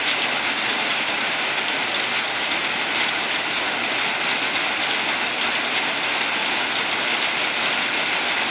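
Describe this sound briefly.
Steady hiss of rain falling on the car's roof and glass, heard from inside the vehicle.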